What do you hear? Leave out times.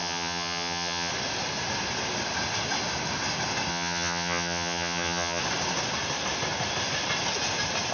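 Freight train of tank cars rolling past at speed.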